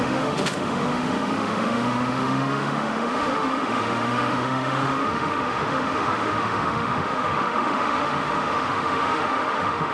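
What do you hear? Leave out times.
Car exhaust heard close at the tailpipe: the engine runs at a steady low idle.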